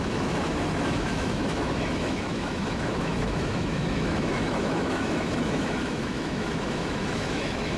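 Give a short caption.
Empty coal hopper cars of a freight train rolling by in a steady, continuous rumble of wheels on rail, with clickety-clack over the rail joints.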